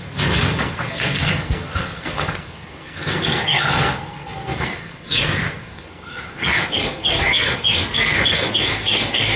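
Green parrots calling in a tree: a run of short, shrill, downward-sliding calls repeated about four times a second in the second half, after a couple of seconds of scattered noise.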